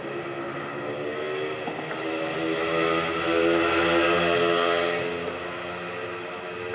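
An engine running at a steady pitch, growing louder to a peak about three and a half seconds in and then easing off, with a click near the end.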